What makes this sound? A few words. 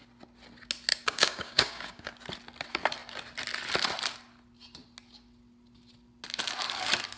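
candy packaging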